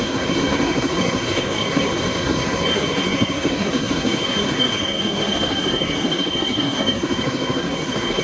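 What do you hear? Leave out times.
Military helicopter in flight, heard from inside its cabin: a steady rush of engine and rotor noise with several steady whining tones over it.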